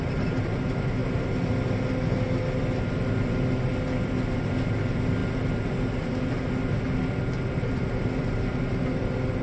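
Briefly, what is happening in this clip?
Combine harvester running steadily while harvesting standing corn with its corn head, heard from inside the cab. The engine and threshing machinery make an even, unbroken hum with a few constant tones.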